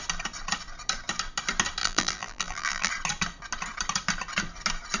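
Whisk beating thick cheese sauce in a saucepan: rapid, continuous clicking and scraping of the whisk against the pan.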